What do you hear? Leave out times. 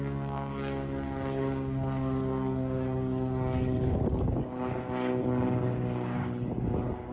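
Small propeller airplane's piston engine and propeller at full power as it takes off and climbs away.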